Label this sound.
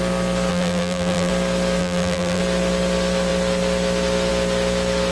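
mains hum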